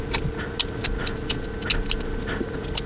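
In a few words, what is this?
razor blade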